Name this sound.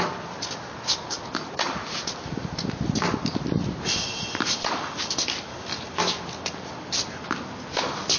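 tennis racket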